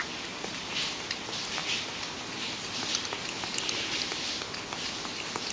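Ragdoll cat lapping milk from a stainless-steel bowl: a quick, uneven run of small wet tongue clicks.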